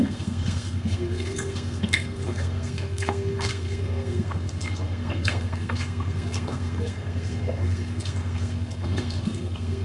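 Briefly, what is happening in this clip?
Hand-eating sounds: fingers mixing rice on a steel plate and chewing, as faint scattered clicks over a steady low hum.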